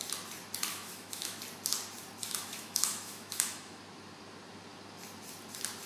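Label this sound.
robot motor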